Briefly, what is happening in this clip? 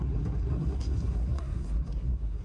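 Car cabin noise while driving: a heavy, steady low rumble from the engine and tyres, with a few sharp knocks and rattles as the car runs onto a rough, unpaved track.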